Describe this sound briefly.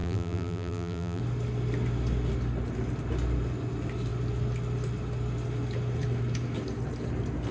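Cats licking pumpkin puree off a plastic spoon: faint small wet clicks over a steady low hum, with a few soft low thumps.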